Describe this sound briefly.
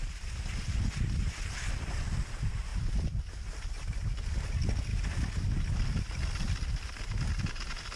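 Wind buffeting the microphone of a camera moving downhill on skis: irregular low rumbling gusts, over the steady hiss of skis sliding on fresh snow.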